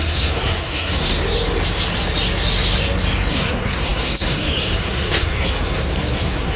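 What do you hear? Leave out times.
Small birds chirping in many short, thin, high calls over a low steady hum.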